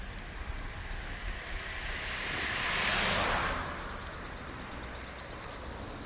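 Low wind rumble on the microphone of a moving bicycle, with a car passing about two and a half seconds in: its tyre and road noise swells to a peak and fades away.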